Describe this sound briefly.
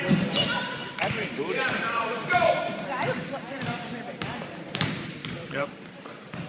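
Basketball being dribbled on a hardwood gym floor, a series of bounces, with voices calling out over it.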